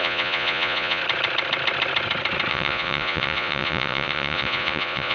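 Toyota Hilux common-rail diesel engine running steadily with a rapid, even knocking clatter: injector knock, which the mechanic puts down to a damaged injector due for replacement.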